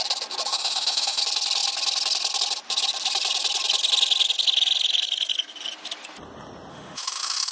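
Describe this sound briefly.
Hacksaw cutting thin birch plywood, with quick back-and-forth rasping strokes.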